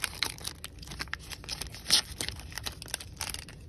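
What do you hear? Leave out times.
Foil Panini Prizm basketball card pack being torn open and crinkled by hand.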